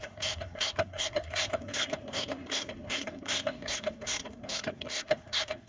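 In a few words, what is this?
ratchet wrench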